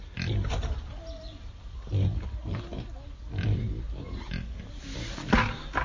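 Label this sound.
pig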